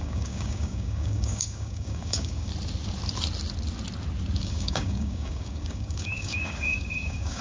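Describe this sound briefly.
Rustling and scuffing in dry leaf litter as a person moves around a tent and handles it, with a few sharp clicks.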